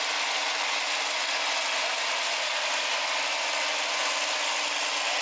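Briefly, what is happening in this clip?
International farm tractor's diesel engine at full throttle, hauling a weight-transfer sled in a tractor pull: a loud, steady run with a dense exhaust and turbo hiss.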